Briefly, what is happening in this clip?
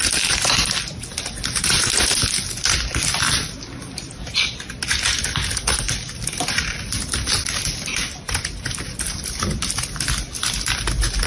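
A small knife blade cutting into a crumbly bar of soap, with dense crisp crackling and clicking as flakes and chunks break away.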